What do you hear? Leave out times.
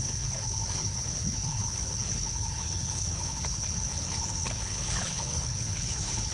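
Steady high-pitched insect drone in forest, with a few brief high chirping calls scattered through it over a low background rumble.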